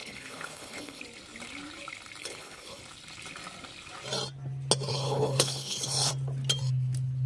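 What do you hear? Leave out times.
Hot oil sizzling steadily in a pan as food fries.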